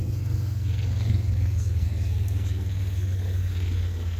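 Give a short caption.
Chevrolet Camaro's engine idling.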